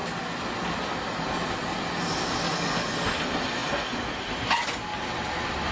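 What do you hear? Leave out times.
A Nagasaki Electric Tramway streetcar running on street track, heard from aboard: a steady rumble of wheels and motor with a low hum.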